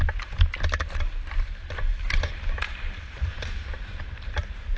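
Hockey skate blades scraping and cutting across the ice, with quick sharp clicks of the stick handling the puck, over a heavy low rumble of wind and movement on a body-worn camera.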